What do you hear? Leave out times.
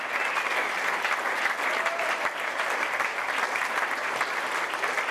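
Audience applauding steadily, dense clapping from a roomful of people.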